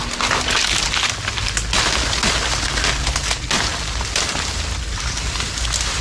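Dry bamboo leaves and stems crackling and rustling, broken by four sharp cracks in the middle of it.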